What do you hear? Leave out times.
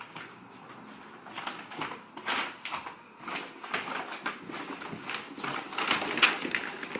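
Footsteps coming down carpeted stairs.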